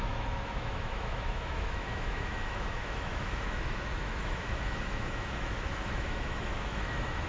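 Steady flight-deck noise of an Airbus A350 in cruise at flight level 400: an even, low rush of air and aircraft machinery with two faint, thin steady tones above it.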